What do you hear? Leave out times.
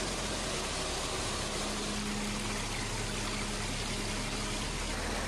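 Steady rush of falling water from a waterfall and small stream cascades over rocks.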